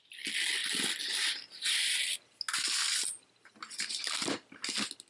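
Metal chain jewelry jingling and rustling in several short bursts with a few sharp clicks as it is handled: a rose-gold-tone hand chain with a ring, pendant and chain tassels.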